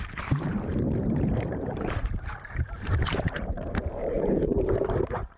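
Bubbles and churning water heard through a submerged camera: a dense, muffled rushing with many small crackles and pops, falling away just before the end.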